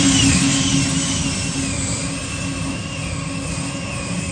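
Light modified pulling tractor powered by four turbine helicopter engines, running flat out under load as it drags the weight sled. It gives a wavering high whine over a low rumble, fading steadily as it moves off down the track.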